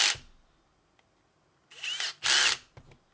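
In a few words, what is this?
cordless drill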